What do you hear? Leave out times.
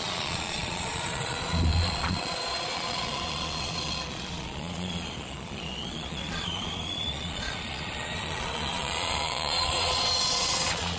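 Tamiya Toyota Hi-Lux Monster Racer electric RC truck driving on asphalt.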